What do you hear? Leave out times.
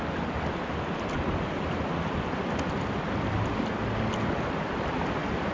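Steady rush of river water, an even hiss with no change in level.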